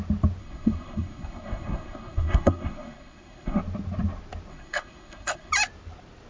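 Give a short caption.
Soft-faced mallet tapping and knocking on powder-coated pressed-steel toy truck parts, irregular knocks mixed with the clatter of the metal pieces being handled.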